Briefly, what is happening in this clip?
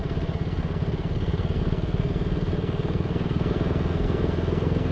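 A motor vehicle's engine running steadily at an even pitch.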